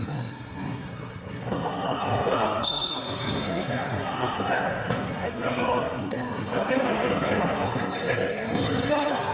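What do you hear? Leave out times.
Basketball game play in a large echoing gym.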